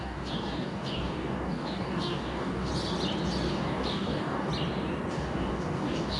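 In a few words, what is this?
bird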